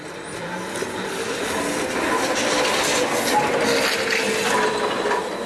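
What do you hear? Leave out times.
Electric trolleybus with Škoda traction equipment driving past close by: the motor's whine and the road noise swell as it passes and ease off as it moves away. The whine slowly falls in pitch through the pass.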